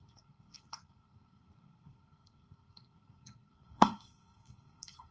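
Close-up eating sounds from spoonfuls of ice cream: small wet mouth clicks and smacks. One much louder knock about three and a half seconds in, as the metal spoon goes back into the plastic ice cream tub.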